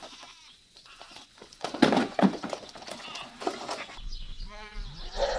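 Goats bleating, with one long wavering bleat about four and a half seconds in. Around one and a half seconds in there are a few sharp knocks and clatter, the loudest sounds here.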